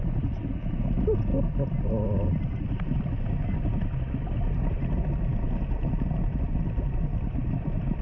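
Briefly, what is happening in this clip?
Steady low rumble of water noise picked up by an underwater camera.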